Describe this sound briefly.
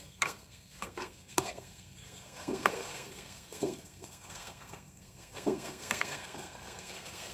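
A spatula stirring and tossing beef, cucumber and carrot in a nonstick wok, with irregular knocks and scrapes against the pan over a light sizzle.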